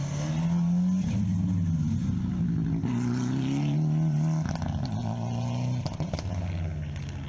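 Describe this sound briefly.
Rally car engines revving hard as the cars drive a stage, the pitch climbing and dropping back again and again with each gear change and lift. The sound breaks off abruptly between passes where short clips are cut together.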